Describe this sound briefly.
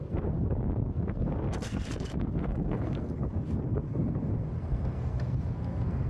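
Wind buffeting the microphone on a moving motorboat, over a steady low rumble of engine and water.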